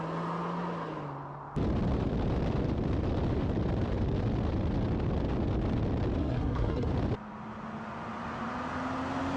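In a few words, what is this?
SUV engine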